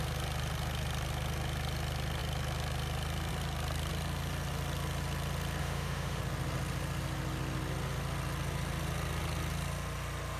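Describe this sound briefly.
Vermeer stump grinder's engine running steadily under load while its cutter wheel chews into a stump and the soil around it. The engine note shifts briefly a few times as the load changes.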